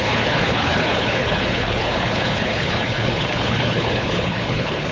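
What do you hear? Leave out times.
Versatile DT450 quad-track tractor's Cummins diesel engine running steadily as the tractor moves.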